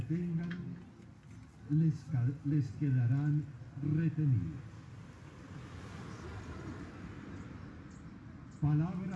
Tv., Bogotá, Colombia - ARANJUEZ VILLAS PARK. SUNDAY 11:00PM .
Aranjuez villas park. Sunday 11:00 am. religious mass in the open air, the father is praying, there is a small occasional delay and with a slightly dark feeling, there are cars and motorcycles passing by, there are people playing soccer you can hear the ball bounce and people who play screaming, an ice cream cart ringing its bell Occasionally, dogs barking, birds sing in the background, the voices of the people passing by can be heard.